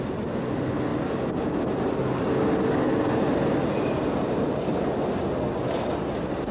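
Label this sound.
noise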